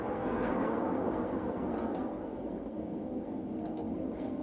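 A few sharp computer mouse clicks, some in quick pairs, over a faint steady hum.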